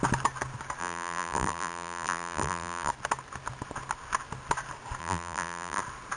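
Irregular sharp knocks and clanks, one or two a second and often in pairs, from a homemade strongman yoke with kegs hung from its ends as it is carried at a walk, over a steady hiss.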